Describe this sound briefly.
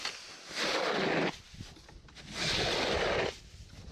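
Snow shovel pushed across pond ice, scraping and shoving snow aside to clear a patch.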